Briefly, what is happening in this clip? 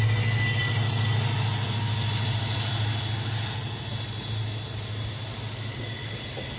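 A passing diesel-hauled passenger train.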